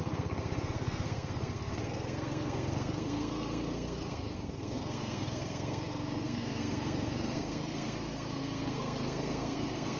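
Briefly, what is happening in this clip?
Small engine running hard and continuously, its pitch wavering up and down as the off-road machine is driven through wet mud.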